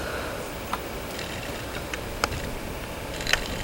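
A few sharp, separate computer mouse clicks, spaced irregularly, over a faint steady hiss.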